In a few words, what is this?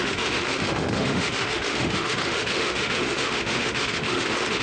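aircraft radial engine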